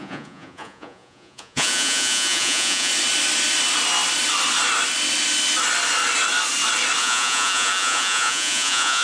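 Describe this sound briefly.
Pneumatic finger belt sander grinding the steel inner sill flange of a car body.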